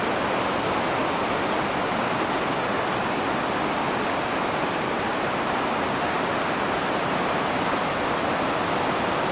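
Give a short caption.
Spokane Falls in heavy flow, masses of whitewater pouring over the falls and churning below, making a loud, steady rush of water.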